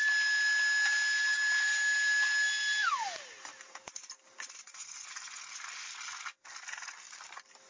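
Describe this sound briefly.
Vacuum cleaner running with a steady high whine.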